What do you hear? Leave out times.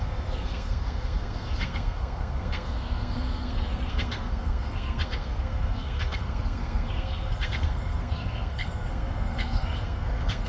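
Small birds chirping: short, high chirps come again and again at irregular intervals over a steady low rumble.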